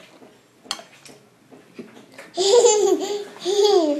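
Baby laughing in two loud, high, wavering peals starting about two and a half seconds in, after a faint click about a second in.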